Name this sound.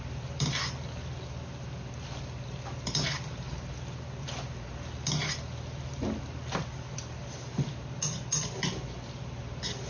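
chopsticks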